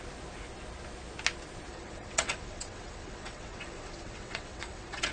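Scattered light clicks and taps, about seven spread irregularly over the few seconds, over a faint steady low hum. They sound like small hand tools being handled on a valve radio chassis during repair work.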